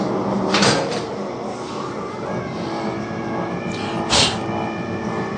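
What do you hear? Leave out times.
Old Monarch engine lathe running with a steady hum and no cut under way.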